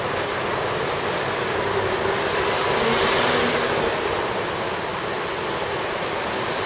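Steady outdoor rushing noise that swells slightly about two and a half to three and a half seconds in, with no distinct calls or knocks.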